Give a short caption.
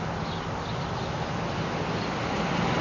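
Street traffic.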